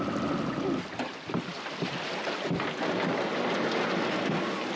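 Wind on the microphone and moving river water, with a few sharp knocks. A steady high hum stops about a second in.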